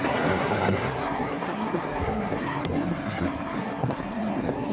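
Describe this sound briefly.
Steady din of many distant New Year fireworks and firecrackers going off together.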